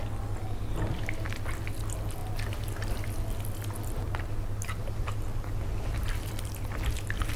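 Close-miked wet, sticky eating sounds: fingers mixing and squeezing biryani rice with curry, and chewing, heard as many small irregular smacks and clicks over a steady low hum.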